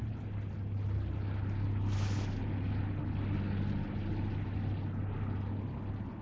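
Low steady hum under a faint rushing noise that swells and fades over a few seconds, with a brief breathy hiss about one and a half seconds in.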